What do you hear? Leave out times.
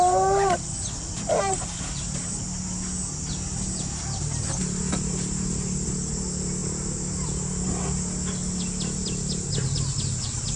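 Outdoor nature ambience.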